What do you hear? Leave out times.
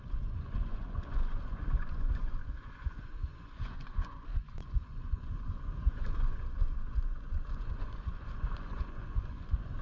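Mountain bike descending a fast dirt and gravel trail: wind buffeting the microphone over the hiss of tyres on the dirt, with frequent short rattles and knocks from the bike over bumps and stones.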